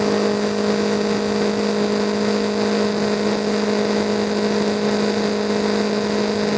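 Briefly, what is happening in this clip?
A vehicle's engine droning steadily at constant cruising speed, with road and wind noise.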